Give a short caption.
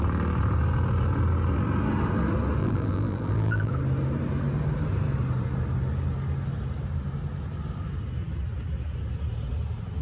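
Car engines and exhausts as show cars drive out past one after another.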